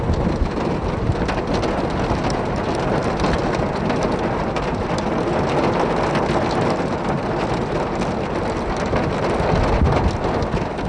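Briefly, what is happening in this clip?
Heavy rain pelting a car's roof and windscreen, heard from inside the car: a steady, dense downpour with a few sharper knocks.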